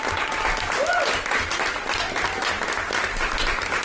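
Audience applauding after a live jazz set: dense, irregular hand-clapping, with a short whoop from the crowd about a second in.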